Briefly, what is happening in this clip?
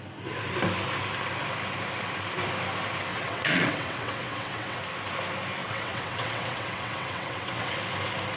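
Water poured from a stream into a hot pan of sautéed chicken, a steady splashing hiss as the pan fills with broth.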